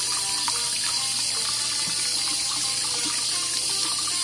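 Tap water running steadily into a plastic strainer of soaked black beans in a sink as they are rinsed.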